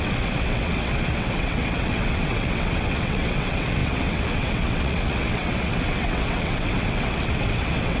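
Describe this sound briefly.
Steady rushing of a river waterfall and the churning whitewater at its foot.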